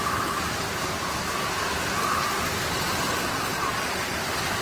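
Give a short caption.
Small waves washing onto a pebble shore.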